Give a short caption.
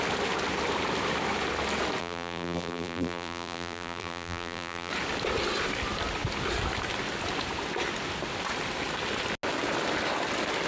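A pot of aviyal, a thick Kerala vegetable and coconut curry, bubbling with a steady hiss in an aluminium pot over a wood fire, with a few small clicks. After a sudden cut, a metal spoon stirs the curry and scrapes against the pot in several strokes.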